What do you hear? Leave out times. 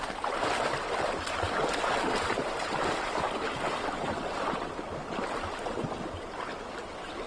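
Shallow, fast-flowing river rushing over stones, with splashing as a person and two golden retrievers wade through the current.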